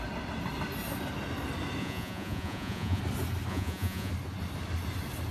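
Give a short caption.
Double-stack intermodal well cars of a freight train rolling past, steel wheels running on the rails. The noise is steady.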